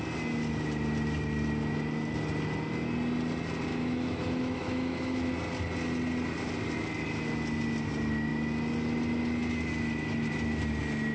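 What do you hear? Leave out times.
Steiner 430 tractor's engine running steadily at working speed, driving a Ventrac flail mower through tall weeds and brush. The pitch dips slightly a few times.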